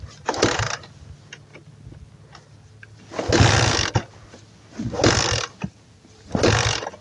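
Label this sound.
dirt bike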